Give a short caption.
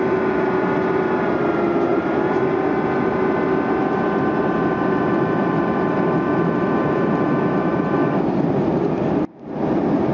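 Steady in-cabin rush of an Airbus A340-300 in flight on descent, airflow and its CFM56 engines heard from a window seat over the wing.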